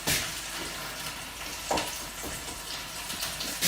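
Onions and oil sizzling in a hot pan, a steady hiss, with three short knocks: just after the start, midway, and near the end.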